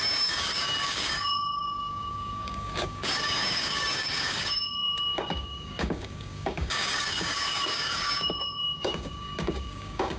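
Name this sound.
telephone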